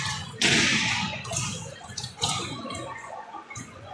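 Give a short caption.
Volleyballs being spiked and bouncing on an indoor court: a string of sharp slaps and thuds at irregular intervals, each trailing off in the hall's echo.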